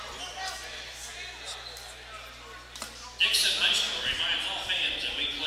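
Gymnasium basketball game sound: voices and crowd chatter with a ball bouncing on the hardwood. About three seconds in, a much louder burst of crowd noise.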